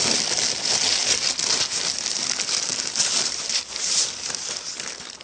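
Plastic bag crinkling and crackling without a break as it is handled and worked open.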